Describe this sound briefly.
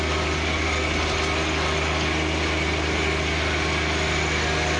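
John Deere 1025R compact tractor's three-cylinder diesel engine running at a steady, unchanging speed.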